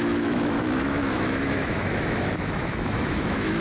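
Dirt bike engine running as it is ridden, its pitch falling over the first two seconds and climbing again near the end, with wind noise on the microphone.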